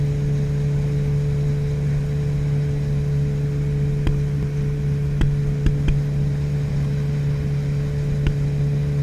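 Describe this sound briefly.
Boat motor running at a steady low idle hum.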